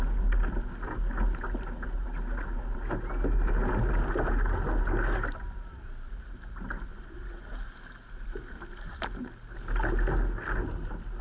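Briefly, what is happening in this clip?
Water washing and splashing along an outrigger canoe's hull under steady paddle strokes, heard close on the hull with a strong low rumble and occasional sudden thumps.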